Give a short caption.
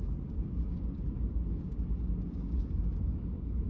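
Cabin noise of an Airbus A321-211 taxiing: a steady low rumble from its CFM56 engines at idle and the wheels rolling over the taxiway, slightly uneven from moment to moment.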